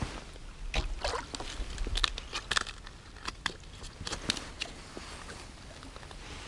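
Handling noises of an ice angler working a just-landed fish, rod and line by hand: scattered light clicks and taps with some rustling of clothing, busiest in the first few seconds and then fading.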